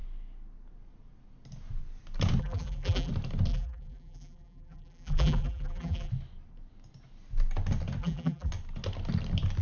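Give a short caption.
Typing on a computer keyboard in bursts of rapid keystrokes: short runs early on.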